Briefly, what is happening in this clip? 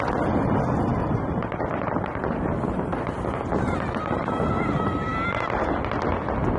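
Fireworks going off.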